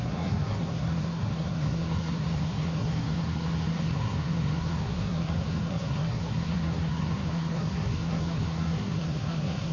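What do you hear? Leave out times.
Piper PA-28's single piston engine and propeller droning steadily in flight, heard from inside the cabin.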